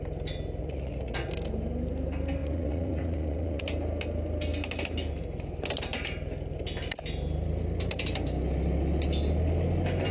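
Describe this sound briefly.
Forklift engine running while the forklift drives, its pitch rising and falling, with scattered clicks and knocks.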